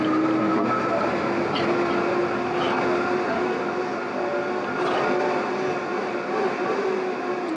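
A motor vehicle's engine hums steadily, then drops in pitch just before the end. A few sharp clicks sound over it.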